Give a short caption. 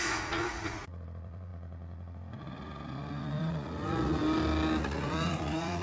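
Alsport Tracker GT15's twin-cylinder Hirth two-stroke engine running as the tracked ATV is driven, its pitch rising and falling over and over with the throttle.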